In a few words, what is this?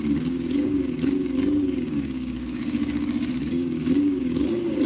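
motorcycle engine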